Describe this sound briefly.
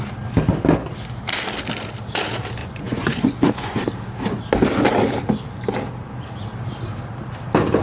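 Tissue paper crinkling and sneakers being handled.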